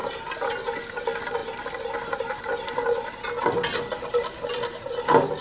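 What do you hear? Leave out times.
Wire whisk stirring briskly in a stainless steel pot of roux thinned with chicken broth, the wires scraping and ticking against the pan with a wet slosh. The roux is being whisked smooth into the broth so the flour doesn't clump.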